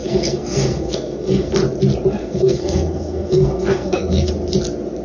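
A spoon stirring thick oat, banana and peanut butter cookie dough in a glass mixing bowl: soft, irregular clinks and scrapes against the glass.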